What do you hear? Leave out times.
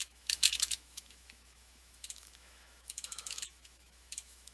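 Computer keyboard keys tapped in a few short, quick bursts, faint, over a low steady hum.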